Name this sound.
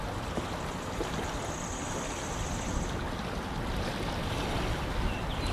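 wind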